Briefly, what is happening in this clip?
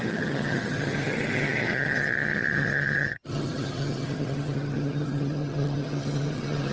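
Diesel engines of heavy oil tanker trucks passing on a highway: a steady low engine drone with road noise.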